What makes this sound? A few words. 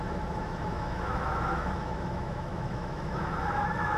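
airplane engine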